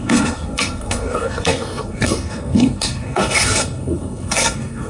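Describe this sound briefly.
Close-up eating sounds of a person biting and chewing crunchy chicken diamond.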